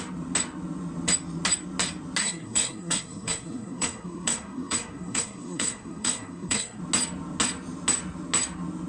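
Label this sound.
hammer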